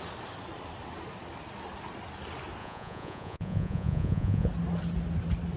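Small waves breaking and washing over the shallows in a steady hiss of surf. About three and a half seconds in, the sound cuts to a louder, steady low engine drone mixed with wind rumble.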